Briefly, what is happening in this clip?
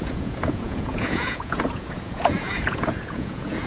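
Fly line being stripped in by hand in short pulls, making a series of brief swishes, over a low wind rumble on the microphone.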